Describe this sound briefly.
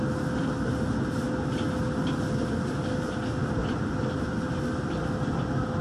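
Daegu Metro Line 3 monorail train running, heard from inside the car: a steady rumble of its rubber tyres on the guideway.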